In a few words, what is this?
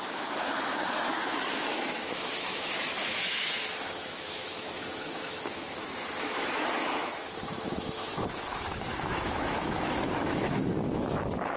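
snowboard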